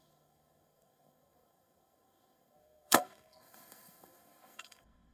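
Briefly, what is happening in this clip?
A Hoyt VTM 34 compound bow shot.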